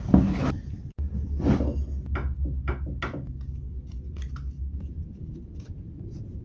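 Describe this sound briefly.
Cordless drill-driver driving screws into plywood in several short bursts, each with a steady whine.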